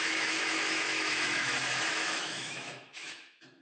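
Handheld power drill running steadily with a motor whine, driving bolts home, then winding down; two short bursts follow near the end.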